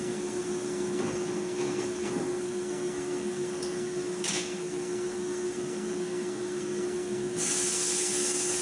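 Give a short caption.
Hankyu 7000-series electric train standing at the platform, its onboard equipment giving a steady hum.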